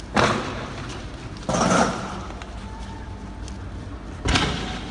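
Three loud bangs, the second drawn out a little longer than the others, from riot police firing tear gas rounds.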